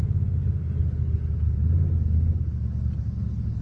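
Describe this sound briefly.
1994 Chevrolet K1500 pickup's engine, heard from inside the cab, revved while standing still.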